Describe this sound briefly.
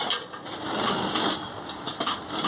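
Irregular light clicks and metallic rattles from a steel tape measure and stainless-steel square tubing being handled during measuring and marking.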